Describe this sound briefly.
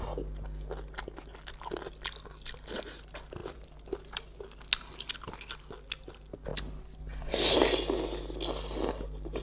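Close-miked chewing with many small crunches as the cartilage of a braised ray wing is eaten.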